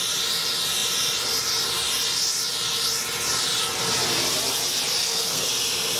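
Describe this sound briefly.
Gas torch flame hissing steadily and loudly as it heats a copper dome for silver soldering.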